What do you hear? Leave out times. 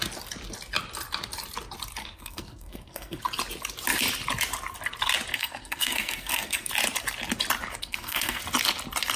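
A pit bull chewing a raw duck wing fed by hand, its teeth crunching through the bone and skin in quick, irregular crunches and wet clicks.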